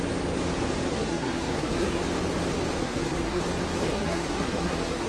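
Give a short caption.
Steady workshop background noise: a constant rushing hum with several steady low tones, like ventilation fans or running machinery.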